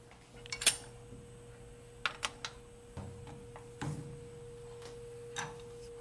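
A metal mold blank being handled and set into a steel machine vise: a sharp metallic clink about half a second in, then several lighter knocks and taps. A faint steady hum runs underneath.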